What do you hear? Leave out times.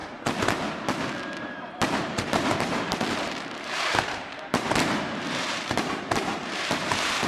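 Aerial fireworks shells bursting overhead in a dense, continuous barrage of overlapping bangs and crackling.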